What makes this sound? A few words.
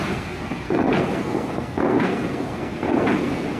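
fountain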